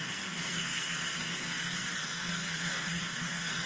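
High-speed dental handpiece with water spray running steadily as a fine diamond burr preps a zirconia implant abutment: an even, high hiss.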